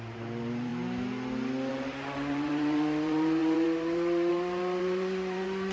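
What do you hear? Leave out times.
Retrotec Model 5000 blower door fan starting and speeding up, its hum rising steadily in pitch. It is depressurizing the building toward 50 pascals for an air-leakage (CFM50) test.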